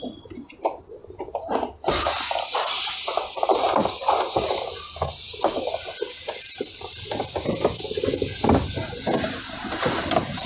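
Plastic knocks and clicks as an Android touchscreen head unit and its fascia are pressed and fitted into a car's dashboard. The loudest knock is about three and a half seconds in and another strong one comes about eight and a half seconds in, over a steady hiss that starts about one and a half seconds in.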